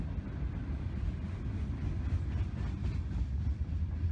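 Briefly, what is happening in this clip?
Freight train of tank cars and container cars rolling past.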